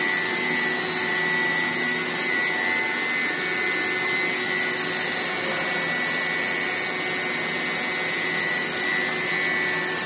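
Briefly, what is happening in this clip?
LVT flooring production line machinery running: a steady mechanical noise with a held high whine over several lower steady hums.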